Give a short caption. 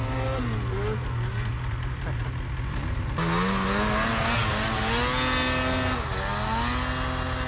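Snowmobile engine revving in short throttle blips, the pitch rising and falling.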